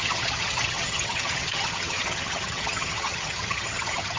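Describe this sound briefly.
A bicycle rolling over a gravel trail.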